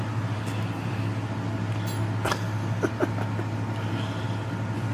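Box fan running with a steady hum, while a husky puppy mouths and licks at a rubber Kong toy, giving a few short sharp clicks and knocks about two and a half to three seconds in.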